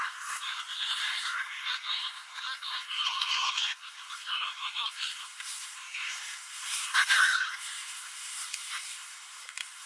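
Several children's high voices shouting and calling over one another. The sound is thin, with everything below the upper midrange cut away. A sharp knock comes about seven seconds in.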